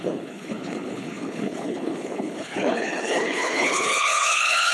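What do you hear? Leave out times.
Electric RC speedboat, a TFL 3660 2700kv brushless motor on 6S driving an Octura X442 propeller, running at high speed.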